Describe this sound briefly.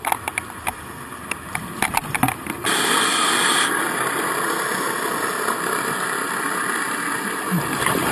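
Scuba regulator breathing heard underwater: hissing inhalations alternating with rumbling, bubbling exhalations, several breaths in all.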